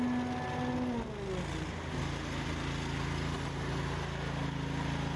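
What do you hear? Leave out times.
Grasshopper Model 618 zero-turn mower's 18 HP Kohler gasoline engine running.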